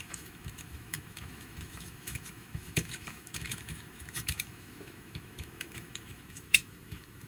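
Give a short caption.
Small plastic parts of a GHD Platinum hair straightener's handle and cable swivel being handled and pressed together: scattered light clicks, taps and rustling.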